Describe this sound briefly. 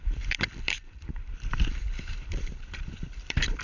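Dry cornstalks and leaves rustling and scraping against a dog-mounted camera as the dog pushes through snow-covered corn, with crunching snow and sharp crackles.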